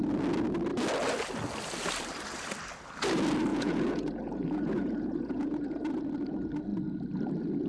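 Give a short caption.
A boat's engine running as a steady low drone, heard underwater through a submerged camera.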